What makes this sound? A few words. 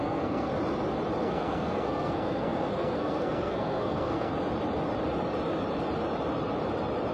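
blowtorch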